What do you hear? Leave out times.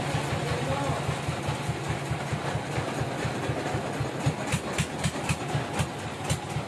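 Band sawmill machinery running steadily with a low hum.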